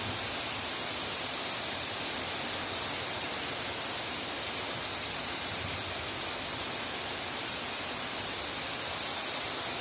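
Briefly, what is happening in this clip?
Heavy rain pouring steadily onto trees and foliage, an even, unbroken hiss.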